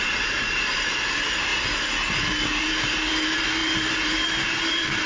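Electric hand mixer running steadily, its beaters mixing cold mascarpone into whipped cream in a plastic bowl. The motor gives a steady high whine, and a lower hum comes in about halfway through.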